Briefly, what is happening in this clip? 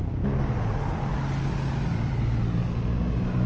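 Road traffic: a motor vehicle's engine running close by over a steady rush of road noise.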